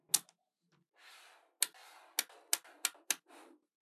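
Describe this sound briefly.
Small neodymium magnet balls clicking sharply as they snap together, in quick irregular runs, mixed with stretches of rattling as hands press and slide panels made of the balls.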